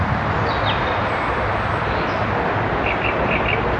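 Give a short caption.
Scattered short bird chirps.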